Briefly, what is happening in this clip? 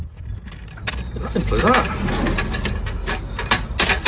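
Folding camp table being put together: its metal frame and slatted top clicking and rattling.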